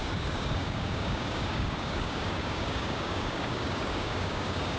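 Wind blowing across the microphone: a steady noise, heaviest at the low end.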